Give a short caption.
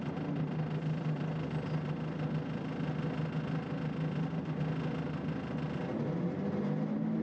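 Volvo B10BLE bus's rear-mounted six-cylinder diesel, loud inside the saloon, running steadily at low revs.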